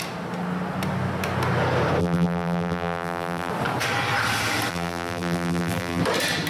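A motor vehicle's engine running steadily, swelling to its loudest about two to three seconds in and then fading. Small sharp clicks sound through it, from a screwdriver working on a plastic armrest cover.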